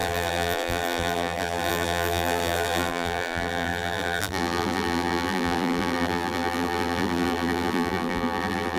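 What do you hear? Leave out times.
Drill press running steadily while a center drill cuts into a steel tube held in a vise.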